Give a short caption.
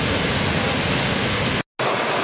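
Steady rush of a large waterfall, with plenty of low rumble.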